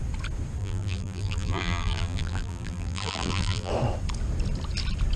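Shallow water splashing and sloshing as a caught bass is rinsed by hand at the river's edge, with one louder splash about three seconds in.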